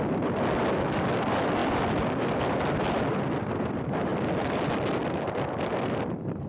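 Loud wind buffeting the microphone while riding on an open motorbike, with no clear engine note. It eases briefly near the end.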